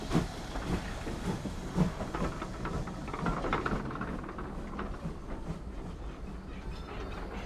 Whistle, steam and wheels, Toddington Station, Gloucestershire, UK - Steam Train
On the Gloucestershire and Warwickshire Railway at Toddington a steam train leaves. Voices, whistle, engine and bogies from close up. MixPre 3 with 2 x Beyer Lavaliers + Rode NTG3.